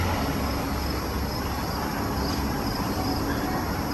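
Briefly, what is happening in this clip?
Insects chirping steadily outside, a faint repeating high trill, over a low steady rumble.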